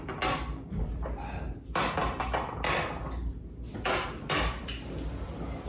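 A handful of short, sharp knocks and clinks of small glasses being set down on a table after a round of tequila shots, about six in all, spread over several seconds.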